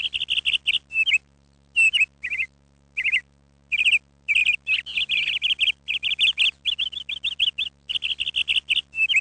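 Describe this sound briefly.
Recorded birdsong: a songbird's rapid chirping trills, coming in several stretches that start and stop abruptly.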